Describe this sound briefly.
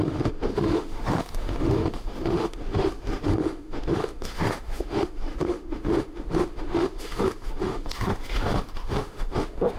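Close-miked crunching and chewing of frozen food chunks.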